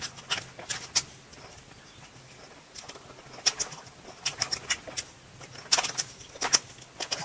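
Close-miked eating sounds: chewing and lip-smacking in clusters of sharp, wet clicks, with a lull about two to three seconds in.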